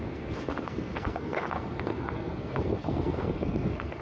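Wind buffeting a chest-mounted camera's microphone: a steady rushing noise broken by irregular short crackles and rustles.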